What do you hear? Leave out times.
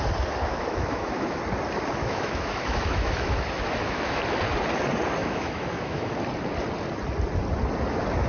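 Ocean surf.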